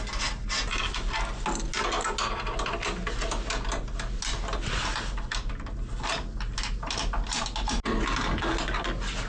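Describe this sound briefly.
Hand tools clicking, knocking and scraping on the brass pipe fittings of an espresso machine's plumbing as they are worked on, in irregular clicks over a steady low hum.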